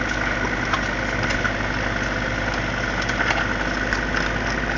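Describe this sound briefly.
Humidifier running with a loud, steady hum.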